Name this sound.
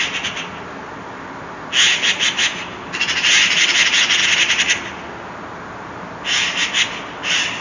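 magpie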